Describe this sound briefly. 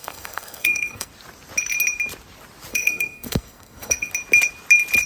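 A small metal bell, such as a hiker's bear bell, jingling with each step while walking.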